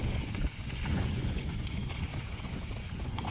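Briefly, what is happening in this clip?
Mountain bike riding fast down a dirt trail: tyres running over dirt and rocks, the bike rattling with many small knocks, and wind rumbling on the microphone.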